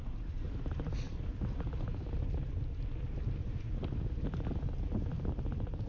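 Wind buffeting the microphone of a camera carried on a moving bicycle: a steady low rumble, with scattered light clicks and rattles.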